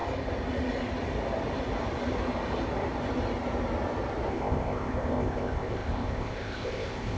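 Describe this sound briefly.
Renfe electric commuter train running along the platform past the listener.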